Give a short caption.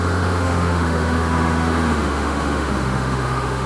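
Kubota M6240SU tractor's diesel engine running steadily under load while working a flooded rice paddy.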